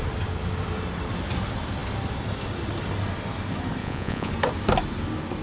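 Steady low hum of a busy showroom, with two sharp clicks close together about four and a half seconds in as the Nissan Dayz's front door is unlatched and swung open.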